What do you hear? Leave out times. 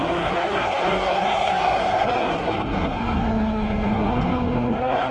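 Dwarf race car's engine heard from on board under racing load, running at high revs.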